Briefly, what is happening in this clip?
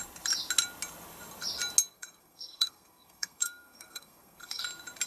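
Steel synchro hub and sleeve from an R380 gearbox mainshaft being handled, its parts clinking and ringing lightly in a series of short metallic clicks.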